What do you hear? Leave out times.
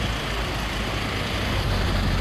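A vehicle engine idling steadily.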